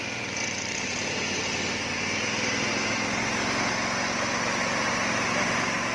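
Briggs & Stratton Vanguard 18 hp V-twin petrol engine of a Stanley hydraulic power unit running steadily, driving the hydraulic pump.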